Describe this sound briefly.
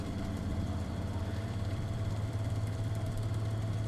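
Bedini pulse motor with a six-magnet ferrite rotor, running under a 6-inch fan load: a steady low hum with fast, even pulsing.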